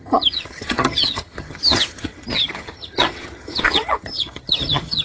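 Chickens clucking, with many short, high calls falling in pitch, several a second, and a few lower calls in between.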